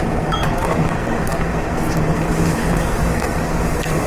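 Close-up eating noises: sucking and nibbling at a chicken foot held to the mouth, with small wet clicks and ticks, over a steady low hum.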